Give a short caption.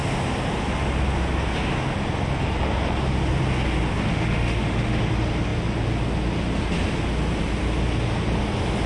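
Steady outdoor ambient noise: a continuous low rumble under a wide, even hiss, with no distinct events.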